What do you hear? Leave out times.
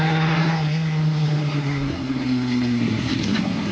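Rally car engines revving hard as the cars pass, their pitch climbing and dropping through gear changes, in several separate passes cut one after another.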